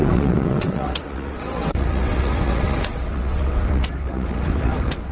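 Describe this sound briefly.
Engine of a small wooden motor launch running under way across open water.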